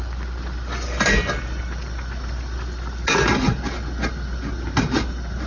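Metal clanks of a stainless steel dome lid being handled and set onto a wok: three knocks with a short ring, the loudest about three seconds in, over a steady low hum.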